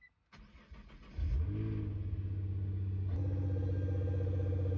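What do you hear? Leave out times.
A few clicks and knocks.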